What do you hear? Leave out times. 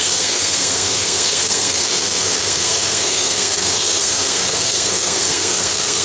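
Shower running: a steady, even rush of water spray.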